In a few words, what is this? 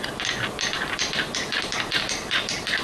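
spoon stirring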